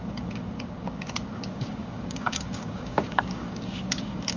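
Light scattered clicks and taps of a Beyblade's metal wheel and plastic clear wheel being handled and fitted together, with a few brief metallic pings near the middle.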